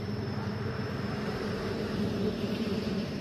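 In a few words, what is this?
engine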